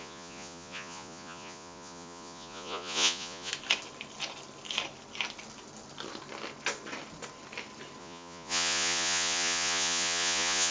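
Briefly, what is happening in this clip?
Marinated pork ribs sizzling on a hot griddle plate.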